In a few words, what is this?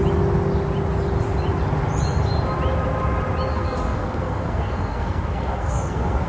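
acoustic guitar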